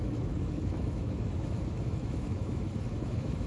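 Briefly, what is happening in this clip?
Semi truck running at highway speed, heard from inside the cab: a steady engine drone under continuous tyre noise on the wet road.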